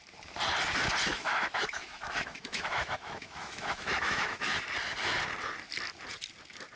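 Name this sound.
snowboard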